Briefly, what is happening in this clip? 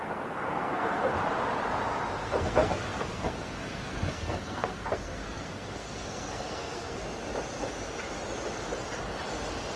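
Hiroshima Electric Railway streetcars running along a city street with road traffic, their noise swelling and fading as they pass, with a few sharp knocks of tram wheels over rail joints.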